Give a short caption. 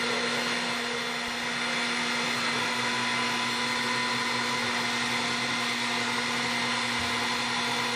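X2 mini mill's spindle running steadily as a small end mill cuts half-inch UHMW plastic, a steady whine made of several tones over a noisy hiss.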